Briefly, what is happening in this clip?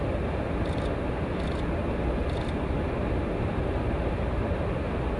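Steady in-flight noise of a refueling tanker heard from the boom operator's station, an unbroken rush of airflow and engine noise.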